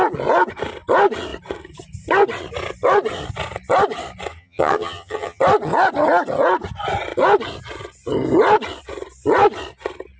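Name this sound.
dog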